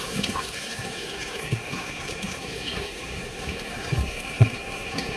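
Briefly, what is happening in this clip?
Toilet tank refilling after a flush.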